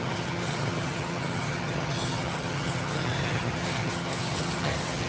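A steady low hum with faint, even room noise.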